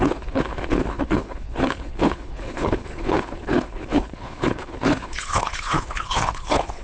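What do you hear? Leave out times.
Thin balloon ice being bitten and chewed, with dense, irregular crunching and crackling of brittle ice throughout.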